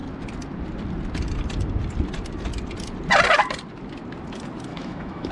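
Trials bike hopping on its rear wheel over rocks and sand, with a low rumble, then one brief, loud screech about three and a half seconds in and a few sharp clicks near the end.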